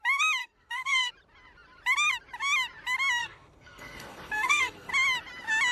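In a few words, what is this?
goose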